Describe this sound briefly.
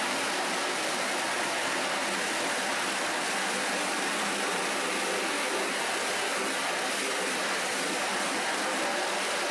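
Steady hiss of a fine water jet from a spray wand striking a screen-printing screen, washing out the exposed emulsion stencil.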